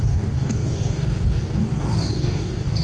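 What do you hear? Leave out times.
Outdoor ambience.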